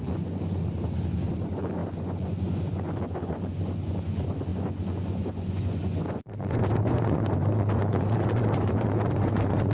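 Steady low drone of a catamaran ferry's engines under the rush of its wake and wind buffeting the microphone. The sound cuts off for an instant about six seconds in, then carries on with a stronger engine hum and wind.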